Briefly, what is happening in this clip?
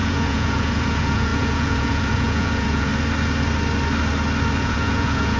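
Engine of a geothermal borehole drilling rig running steadily while it drills.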